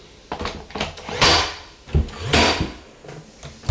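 Heavy knocks on a wooden wall panel being worked loose and fitted with a hand tool: loud thuds about a second apart, with lighter clicks and taps between them.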